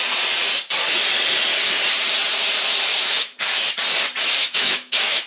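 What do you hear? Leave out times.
Air-powered spray gun with an extension wand hissing as it sprays Fluid Film lanolin rust protection.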